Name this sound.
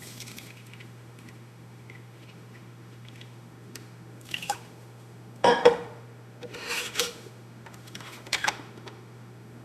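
water pouring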